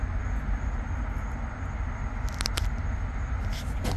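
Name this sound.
background hum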